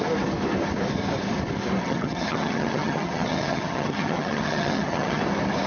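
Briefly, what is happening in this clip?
Steam locomotive running along the line, heard from its own cab side: a steady mix of wheel and running noise with a constant low hum throughout.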